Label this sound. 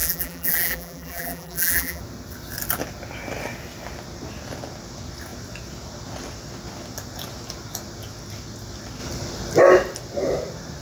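dog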